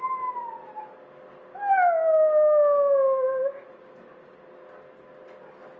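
Boxer puppy howling: two long cries that fall in pitch, the second starting about one and a half seconds in, longer and louder than the first.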